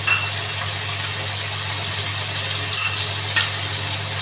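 Chicken keema in a watery tomato, onion and yogurt masala sizzling and bubbling in a wok: a steady hiss with a few sharp pops, the loudest about three seconds in.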